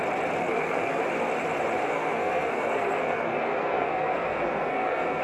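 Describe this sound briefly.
Metal lathe running steadily, its four-jaw chuck spinning while a boring tool cuts inside an outboard motor's water-pump cup to enlarge it to fit a Yamaha impeller.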